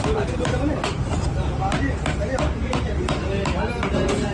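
Long fish-cutting knife chopping fish into chunks against a wooden log block: sharp, regular chops about three a second, with a short pause about a second in.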